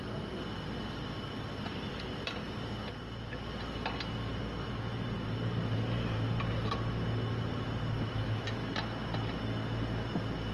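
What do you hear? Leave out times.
A T-handle socket wrench turning the bolts of a Caterpillar engine's oil pump cover plate, with a few sharp metallic clicks and clinks scattered through, as the plate is tightened back down after its shim is removed. A steady hum runs underneath.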